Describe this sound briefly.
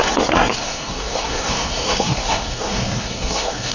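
Water splashing and lapping against a boat's hull, with gusts of wind buffeting the microphone.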